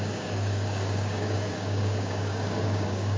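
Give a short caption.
Large cabinet egg incubator running: a steady loud whir of its air-circulation fans.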